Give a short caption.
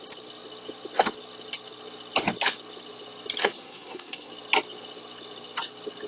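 Irregular sharp knocks and thuds, about a dozen spread through the stretch, as oil palm fruit bunches are pitched up into a wooden lorry bed, over a steady low hum.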